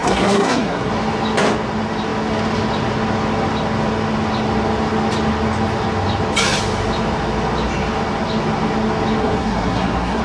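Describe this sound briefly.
Steel square tubing handled and set down on a steel welding table.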